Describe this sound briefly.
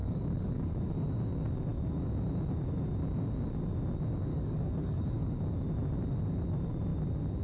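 Cabin noise aboard a Boeing 777-200ER on its take-off roll: its twin Pratt & Whitney PW4090 engines at take-off thrust with the rumble of the runway, a loud steady rush.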